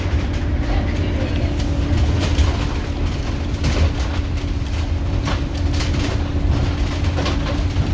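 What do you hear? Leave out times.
Scania K280UB city bus with a ZF Ecomat automatic gearbox, heard from inside the passenger cabin while driving: a steady low engine and road rumble with a drifting drivetrain hum and frequent small rattles of the interior.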